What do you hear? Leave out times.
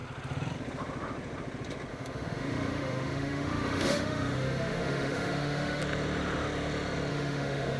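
Motorcycle engine running while riding.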